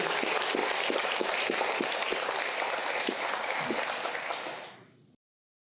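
Audience applause: many people clapping, dying away near the end.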